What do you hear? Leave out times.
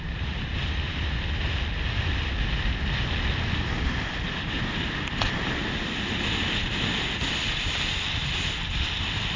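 Car engine pulling away from a stop.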